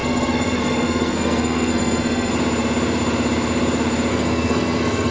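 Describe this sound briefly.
Indesit front-loading washing machine on a fast spin: the motor and drum give a steady, even hum with a whine running through it.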